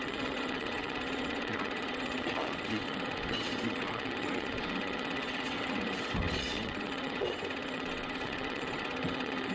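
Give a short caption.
Film projector running: a steady mechanical whirr with a constant low hum and a few faint clicks.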